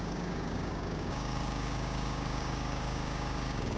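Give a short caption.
Kawasaki 14 hp air-cooled, aluminum-block engine of a John Deere LX176 garden tractor, running on its first test run after a crack in its crankcase was sealed with J-B Weld epoxy.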